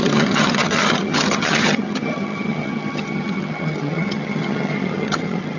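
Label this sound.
plastic bag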